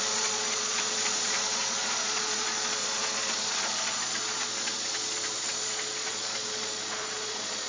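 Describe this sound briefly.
A steady motor hum with a high, continuous insect buzz over it.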